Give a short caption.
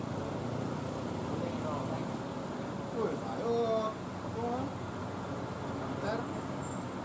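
Road traffic on a steep mountain climb: vehicle engines running under load as cars, motorbikes and a light truck hauling a road roller pass, with a steady high whine throughout.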